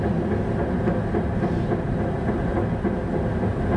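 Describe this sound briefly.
Tatra T6A5 tram running along street track, heard from inside.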